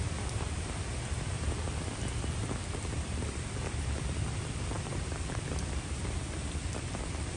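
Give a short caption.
Steady rain falling on paved paths, puddles and foliage, an even hiss with a deeper rumble underneath.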